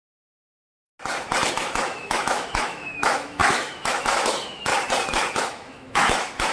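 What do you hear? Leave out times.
Strings of firecrackers going off in a dense, rapid crackle of sharp cracks.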